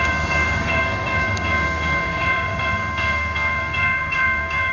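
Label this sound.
train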